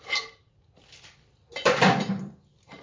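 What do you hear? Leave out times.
Steel garage door opener rail sections clanking and knocking against each other as they are handled and set down on the floor.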